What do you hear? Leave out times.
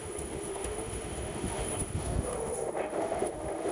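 Steady rolling noise of wheels on asphalt, with small light metallic jingles from a dog's collar tag.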